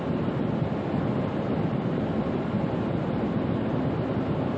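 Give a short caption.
Steady rushing noise inside a pickup truck's cab at highway speed on a wet, snowy road: the tyres on slush and the defroster fan blowing.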